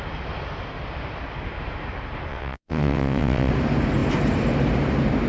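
Steady rolling noise of a shopping trolley pulled across a concrete car-park floor. After a sudden cut about two and a half seconds in, it gives way to a louder, steady city traffic rumble with a low hum.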